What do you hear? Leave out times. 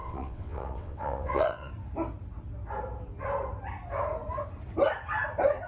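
A dog barking in runs of short, sharp barks with pauses between, over a steady low hum.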